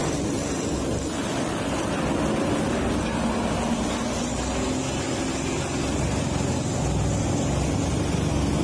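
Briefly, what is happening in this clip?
Electric-motor-driven corn stalk chopper running steadily, its blades shredding corn stalks into fine chaff.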